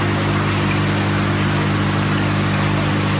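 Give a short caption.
Water from a floor-standing waterfall fountain sheeting down a clear glass panel and splashing into its pebble-filled reservoir: a steady, even splashing hiss over a steady low hum.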